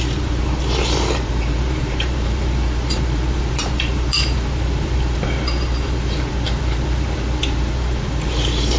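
Eating sounds: a metal spoon clicking against bowls in a few scattered clicks, the sharpest about four and a half seconds in, and short bursts of mouth noise around a second in and near the end as mouthfuls of rice and kimchi stew are taken, over a steady low hum.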